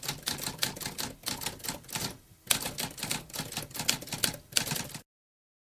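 Typewriter keys striking in a rapid, irregular run, with a brief pause about halfway, then cutting off suddenly a little after five seconds.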